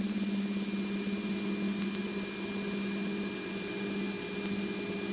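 Raw wideband audio from Voyager 2's plasma wave receiver near Neptune: a steady hiss with a strong low hum band. Through it runs a constant 2.4 kHz tone that comes from the spacecraft's power supply interference, along with a few fainter narrow tones.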